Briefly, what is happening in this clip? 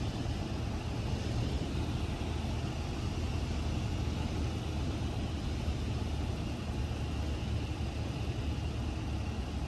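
Cessna 152's four-cylinder Lycoming engine and propeller droning steadily at low power, heard inside the cabin, through the final approach and the roll on the turf runway.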